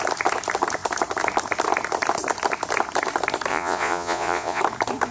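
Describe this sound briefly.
A small crowd clapping.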